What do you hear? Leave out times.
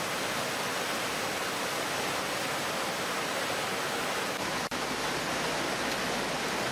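Steady din of a fish-processing line: machinery running and water spraying and flowing, with a thin steady high whine.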